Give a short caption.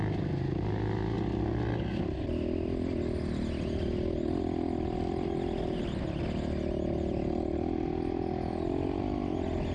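Off-road motorcycle engine running loud and steady at varying throttle while riding a dirt trail.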